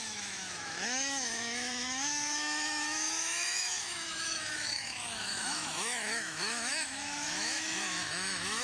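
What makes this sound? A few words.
RC car engine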